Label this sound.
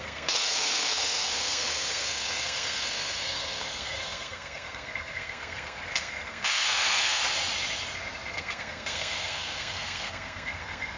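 air suspension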